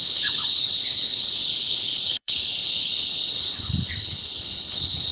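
Steady, high-pitched chorus of insects, cut off for a split second about two seconds in, with low rumbling in the second half.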